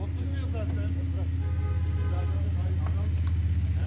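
Engine of an armoured police vehicle idling close by: a loud, steady low hum with a fast, even pulse. Faint voices sound over it.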